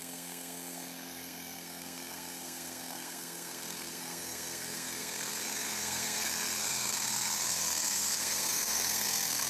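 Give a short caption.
Homemade propeller-driven aerosled running.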